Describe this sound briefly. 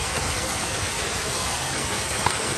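Shallow stream running over stones, a steady rushing babble of water.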